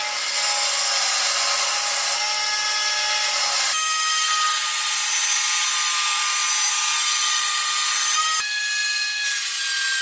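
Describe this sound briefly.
Belt grinder running with a forged O1 tool-steel blade pressed against the abrasive belt, grinding steel.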